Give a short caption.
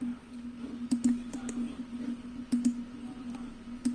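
Scattered clicks from a computer mouse and keyboard at irregular intervals, over a low steady hum.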